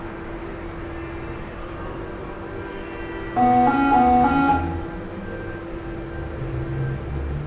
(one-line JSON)
{"title": "Kaunas, Kaunas bus station, Kaunas, Lithuania - Reverse vending machine in an underground carpark", "date": "2021-04-22 21:16:00", "description": "Reverse vending machine located in an underground carpark, located underneath the Kaunas bus station. Apparently stuck or broken, it keeps repeating a constant \"not working\" sound signal. Recorded with ZOOM H5.", "latitude": "54.89", "longitude": "23.93", "altitude": "30", "timezone": "Europe/Vilnius"}